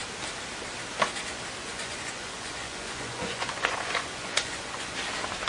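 Felt-tip marker writing on paper, quiet scratching strokes with a few small clicks as the pen meets the page.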